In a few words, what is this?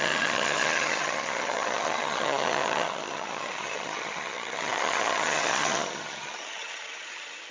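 train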